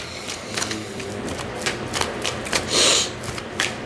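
Tarot cards being shuffled by hand: a run of quick card clicks, with a louder rustle of cards about three seconds in.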